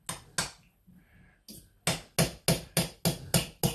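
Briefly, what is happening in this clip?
Metal utensil knocking against the side of a stainless steel saucepan while fluffing cooked basmati rice: a few scattered clicks.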